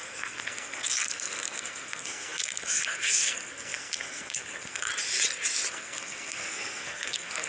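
Close-miked eating by hand: wet lip smacks and chewing of rice and curry, with fingers squishing rice and gravy on the plate, heard as a string of short clicks and smacks.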